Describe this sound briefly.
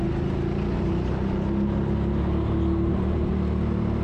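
Go-kart motor running hard on a lap, heard onboard as a steady drone whose pitch drops briefly a few times as the kart eases off for corners.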